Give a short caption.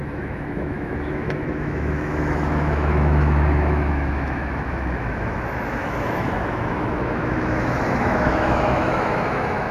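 City street traffic heard from a moving bike: car and pickup engines running and passing close, with a steady low rumble from wind on the microphone.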